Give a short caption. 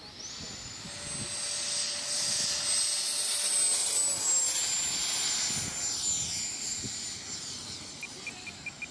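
A 90 mm electric ducted fan on a Freewing F-104 Starfighter RC jet, run on 8S power, going to full throttle for takeoff.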